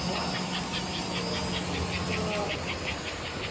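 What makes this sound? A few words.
coal loader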